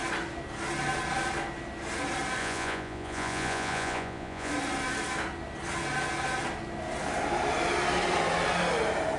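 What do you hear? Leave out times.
EXILE Spyder II direct-to-screen inkjet printer running a print.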